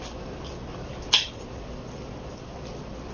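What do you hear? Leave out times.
Close-up eating sounds of a man eating chicken with his hands: scattered wet smacks and clicks of chewing and sucking meat off his fingers, a few of them sharper and louder.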